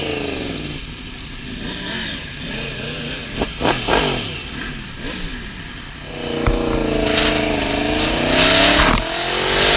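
Sport motorcycle engine pulling away: a couple of short throttle blips, then hard acceleration with the pitch rising, a gear shift about nine seconds in, and the pitch rising again through the next gear with wind noise building.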